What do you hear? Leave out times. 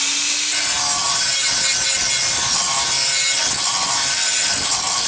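Corded angle grinder grinding the edge of a chrome-plated sheet-metal aftermarket fan shroud for an air-cooled VW engine, trimming it for clearance so it sits down fully.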